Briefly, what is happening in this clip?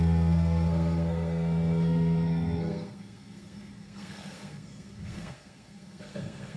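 Kitamura HX400G horizontal machining centre face-milling 1045 steel with a 2-inch five-insert shell mill at 1000 RPM.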